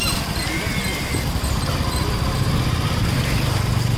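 Motorcycle riding at low speed, a steady low engine and road rumble picked up by a phone mounted on the bike, growing a little louder near the end.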